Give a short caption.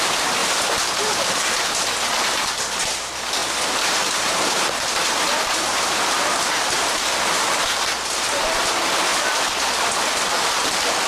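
Rain falling onto wet concrete ground and puddles: a steady hiss of splashing drops.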